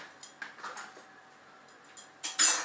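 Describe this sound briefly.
A cooking utensil knocking and scraping against a pan of hot oil as puris are fried, in an irregular run of clatters.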